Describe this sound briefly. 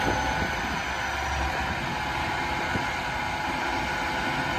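Bucket truck's diesel engine running steadily to drive the raised Altec boom's hydraulics, with a steady whine over the engine drone.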